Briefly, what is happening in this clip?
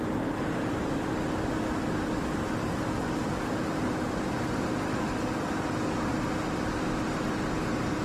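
Engine of heavy farm machinery running steadily at a constant speed.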